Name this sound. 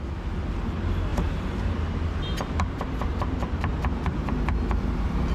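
cleaver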